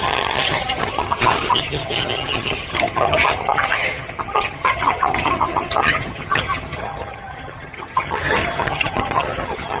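Chickens clucking as they feed on sprouted wheat grass, a run of short scattered calls with a few sharp taps among them.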